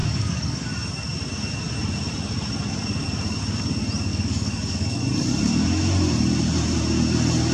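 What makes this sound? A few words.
vehicle engine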